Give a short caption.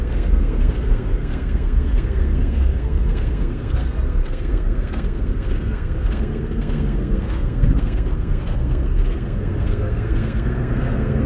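City street ambience: a steady low rumble of car traffic, with faint voices of passers-by now and then.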